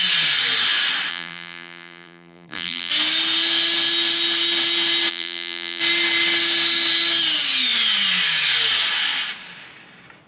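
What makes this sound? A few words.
blender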